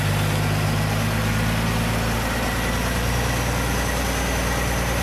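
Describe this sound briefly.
Caterpillar C15 inline-six diesel engine of a 2005 Peterbilt 379 semi truck running steadily.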